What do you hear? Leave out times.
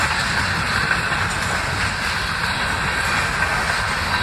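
Freight train cars rolling past at a grade crossing: a steady rumble of steel wheels on rail with a thin, steady wheel squeal.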